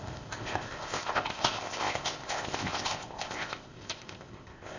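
Diamond painting canvas being unrolled and flattened by hand, its plastic cover sheet crinkling with irregular crackles that thin out about four seconds in.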